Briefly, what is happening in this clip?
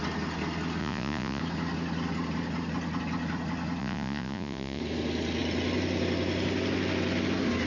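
1967 Ford F600 dump truck's engine running steadily on its new wiring harness.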